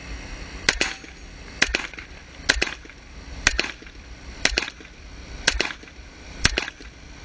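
Pistol shots fired one at a time: seven sharp cracks about a second apart, each followed by a short echo.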